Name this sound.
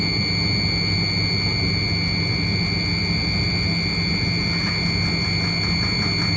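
motor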